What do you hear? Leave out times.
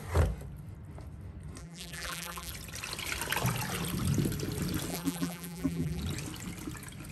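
Tap water running into a plastic basin as leafy greens are swished and rinsed by hand, with splashing and occasional knocks.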